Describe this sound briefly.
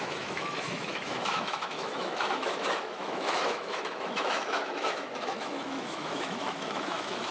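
Road noise inside a moving taxi: a steady rush of tyres and engine.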